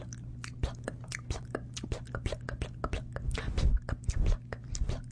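Close-miked ASMR mouth clicks and pops, a quick irregular run of many, used as 'pluck' sounds for mimed tweezer plucking of eyelashes. A low steady hum runs underneath.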